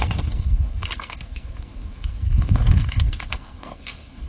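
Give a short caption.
Dry wood crackling and snapping: many small, sharp, irregular cracks.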